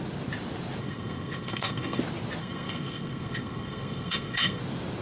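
Light handling taps of crafting tools on a cutting mat: a sharp click about one and a half seconds in, then two sharp clicks close together near the end, the second the loudest, as tweezers are set down on the mat.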